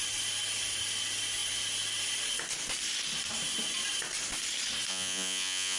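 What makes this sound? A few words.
rivet gun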